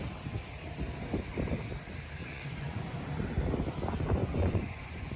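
Diesel freight locomotive running as it pulls a train of freight cars slowly through the yard, a low rumble with wind buffeting the microphone in gusts.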